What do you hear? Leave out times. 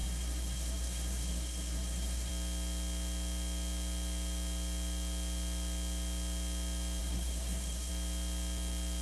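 Steady electrical mains hum with a ladder of buzzing overtones and hiss.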